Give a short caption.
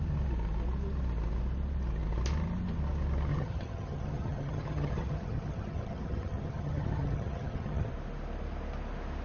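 Toyota 4x4 trial truck's engine labouring in low gear as the truck crawls up a steep dirt slope.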